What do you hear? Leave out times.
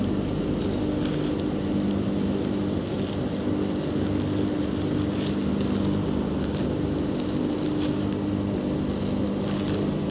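Woven polypropylene sacks rustling and crinkling as they are handled, flipped and stacked.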